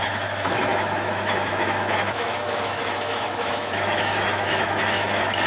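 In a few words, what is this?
lathe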